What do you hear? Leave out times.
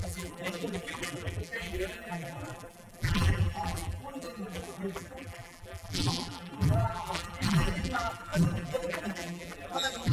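Badminton practice in a gymnasium.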